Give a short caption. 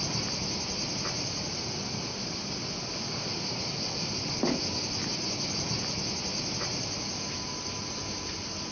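Steady, high-pitched buzzing of a summer insect chorus.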